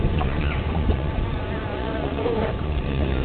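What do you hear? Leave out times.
African elephant bull drinking at a waterhole: water dribbles and splashes from its trunk and mouth over a low, rumbling background. Scattered short chirps and clicks come through over a faint steady hum.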